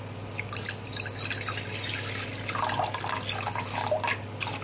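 Water poured from a plastic gallon jug into a crock pot's empty ceramic insert, splashing, and fuller from about three seconds in.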